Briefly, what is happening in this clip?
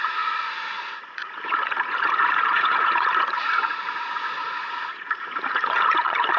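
Underwater bubbling and gurgling, muffled, rising and falling in three long swells with quieter gaps between them.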